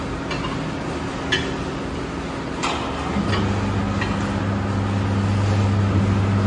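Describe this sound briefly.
Forceum tyre-changer mounting a tyre onto an alloy wheel: a few sharp metallic clinks of steel tyre levers against the rim.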